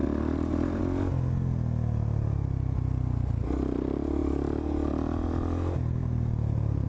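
Suzuki DR-Z400SM supermoto's single-cylinder four-stroke engine running at freeway speed, heard from on the bike, with wind noise. Its note changes every two seconds or so.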